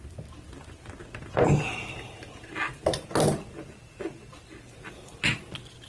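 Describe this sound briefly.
Sharp metal clicks and knocks at irregular intervals as pliers squeeze and work a copper ring lug onto a heavy battery cable, an improvised crimp made without a crimping tool.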